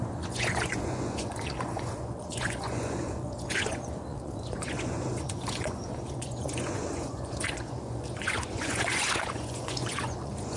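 Footsteps of boots squelching through mud and shallow puddles, roughly one step a second, with a louder wet squelch about eight and a half seconds in.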